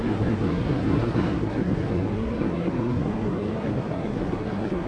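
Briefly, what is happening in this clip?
Ocean surf breaking, a steady rush of noise with wind on the microphone.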